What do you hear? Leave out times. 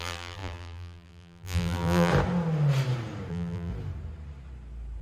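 BMW M5's twin-turbo V8 being revved while stationary: two double throttle blips.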